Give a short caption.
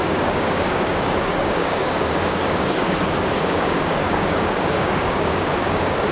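Waterfall: a steady, loud rush of turbulent falling water, dense and unchanging.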